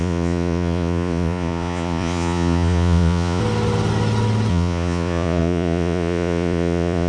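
Boat's engine running with a steady hum; its pitch shifts a little about a second in, then rises about five seconds in as the revs pick up.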